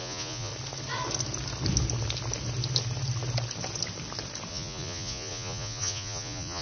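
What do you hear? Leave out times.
Cornflour-coated potato slices deep-frying in hot oil in a wok, sizzling with many small crackling pops.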